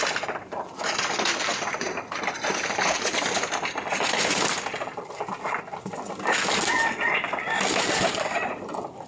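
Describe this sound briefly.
Flock of domestic pigeons cooing over a busy patter of clicks and scuffles as they feed.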